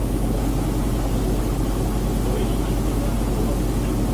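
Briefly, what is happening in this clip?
Steady low hum under an even hiss of background noise from an old tape recording, with faint, indistinct voices now and then.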